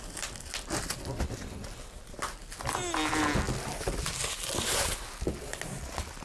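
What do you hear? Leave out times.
Bubble wrap crinkling and crackling as a wrapped computer is lifted out of a cardboard box, with cardboard packing rubbing and knocking.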